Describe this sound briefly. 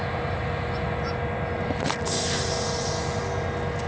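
New Jersey Transit diesel passenger locomotive rumbling steadily with a constant hum as it moves its train slowly through the yard.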